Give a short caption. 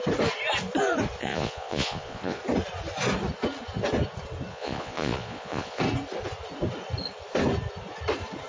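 Passenger train coach rolling slowly, heard from its open doorway.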